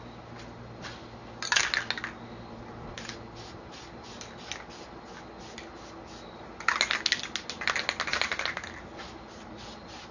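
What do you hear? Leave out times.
Aerosol spray paint cans: a short hiss of spray.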